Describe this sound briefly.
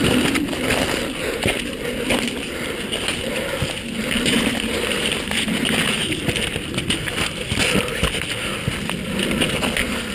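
Footsteps and dog paws on the loose stones of a rocky mountain path: irregular crunches and clicks over a steady rustle.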